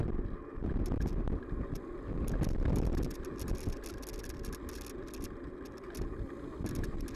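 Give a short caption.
Riding noise picked up by a camera on a moving bicycle: a steady low rumble of wind and road with frequent small rattles and knocks from the bike.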